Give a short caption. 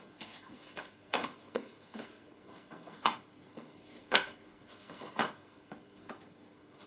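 Handling noises: irregular taps, knocks and rustles of card and grey board being moved about and set down on a work surface.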